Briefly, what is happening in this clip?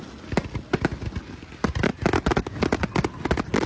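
Aerial fireworks shells bursting in rapid, overlapping bangs and crackles.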